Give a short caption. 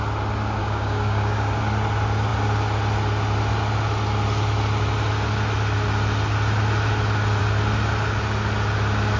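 CAT D6R XL bulldozer's diesel engine running steadily under load as the dozer pushes dirt, a continuous low drone that grows gradually louder as the machine comes closer.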